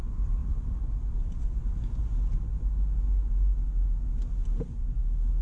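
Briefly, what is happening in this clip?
Car driving slowly, heard from inside the cabin: a steady low rumble of engine and road noise.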